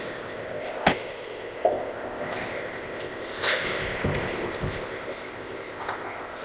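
Ice hockey play on an indoor rink: a steady rushing of skate blades on the ice and arena hum, with a few sharp clacks from sticks and puck about one, two and three and a half seconds in.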